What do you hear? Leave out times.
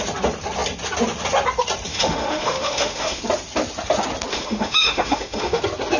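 A flock of domestic hens clucking steadily.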